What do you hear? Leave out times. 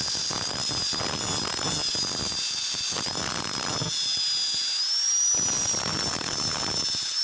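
Electric angle grinder spinning up at once and running with a high whine while its disc grinds the edge of a leaf-spring steel cleaver blade, throwing sparks. The whine sags each time the disc bites into the steel and climbs back as the load eases, many times over, with a coarse grinding hiss while the disc is in contact.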